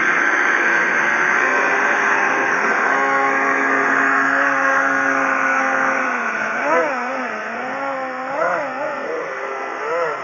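Electric motor and fan of a homemade RC hovercraft running, a pitched whine over a rush of air. The whine holds a steady pitch at first, then rises and falls several times in the second half.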